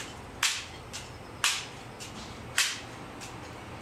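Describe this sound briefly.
A multi-pump Benjamin 392 air rifle being pumped up before a shot.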